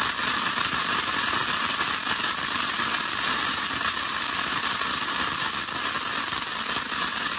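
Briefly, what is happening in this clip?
Freedom Fireworks retro fountain firework burning.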